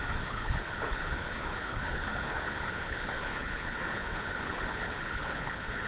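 Steady hiss with low rumbling and a few thumps near the start: wind and handling noise on a wearable action camera's microphone, unchanged whether or not the reel is being cranked.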